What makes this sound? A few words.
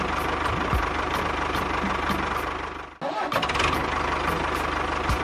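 tractor engine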